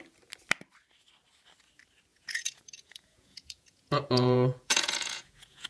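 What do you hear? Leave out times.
A hard plastic Kinder Surprise toy capsule being handled and pried open: scattered light clicks and rattles of plastic.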